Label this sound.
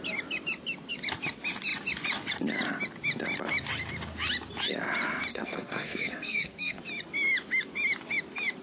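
bird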